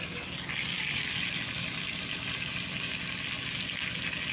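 Masala-coated fish pieces frying in an iron kadhai over a wood-fired mud stove, a steady sizzle that grows louder about half a second in.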